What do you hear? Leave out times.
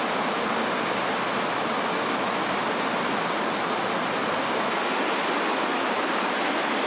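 Steady rushing of water from an underground stream running through a marble cave.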